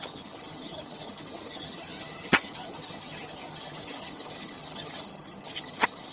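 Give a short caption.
Hand tools working on a Ford flathead V8's connecting rods: about five sharp knocks from a mallet tapping the rod caps, spread through, with lighter metallic clinks of a wrench in between, over a steady high hiss.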